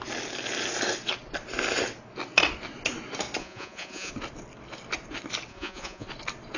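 A person chewing food close to the microphone: a dense stretch of chewing noise in the first couple of seconds, then scattered wet smacks and mouth clicks, with one sharper click about two and a half seconds in.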